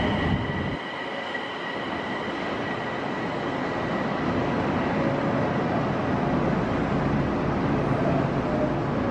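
Osaka Metro subway train running through an underground station: a steady rail rumble that builds slightly, with a high whine that fades away after the first few seconds.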